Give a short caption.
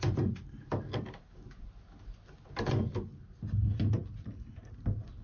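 A string of sharp clicks and knocks from hand tool work, including a hand rivet tool squeezed on aluminium tubing.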